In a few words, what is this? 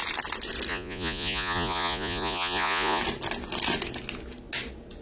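foil wrapper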